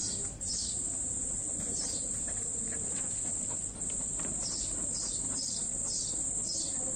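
Outdoor insect ambience: a steady high-pitched drone with short falling chirps, some singly and some in quick runs, mostly near the start and in the second half.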